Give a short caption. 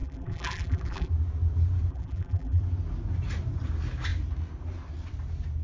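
Lutz machine-room-less traction elevator car in motion.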